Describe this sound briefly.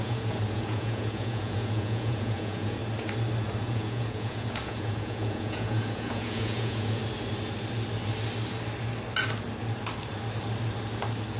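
Paratha frying in oil on a tawa, with a steady sizzle. A metal spatula clinks and scrapes against the griddle a handful of times as the flatbread is pressed and flipped.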